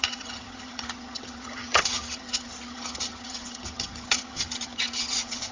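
Gloved hands handling wire leads and small metal crimp terminals on a countertop: scattered light clicks and rustling, with a sharper knock about one and a half seconds in.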